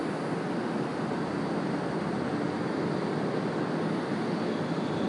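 A crane's engine running steadily while it hoists a load.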